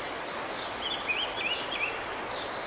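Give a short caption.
Outdoor river ambience: a steady hiss of flowing water, with songbirds chirping in short, quick trills now and then.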